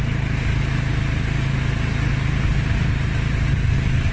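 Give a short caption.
17.5 hp engine of a homemade snowblower running steadily.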